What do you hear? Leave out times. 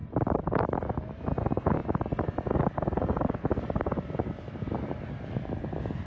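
Heavy, irregular wind buffeting on the microphone over a running motor.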